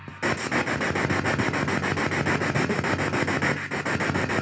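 Spirit box sweeping through radio frequencies: a loud hiss of static chopped into rapid, even pulses, about ten a second, over a steady low hum.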